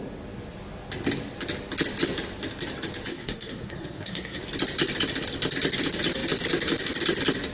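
Glass rod stirring a solution in a glass beaker, clinking rapidly against the glass with a ringing tone. It starts about a second in, breaks briefly near the middle, and stops about seven and a half seconds in. This mixes a freshly added drop of titrant into the solution during the titration.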